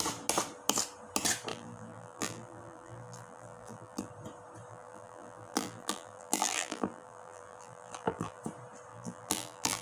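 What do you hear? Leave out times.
Metal spoon clinking against a bowl while stirring a raw egg mixture.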